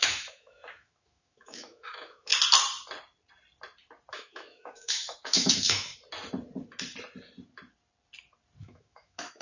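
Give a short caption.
Close-miked eating of a seafood boil: chewing and lip-smacking in short bursts, with sharp crackles as shrimp and crab are pulled apart by hand.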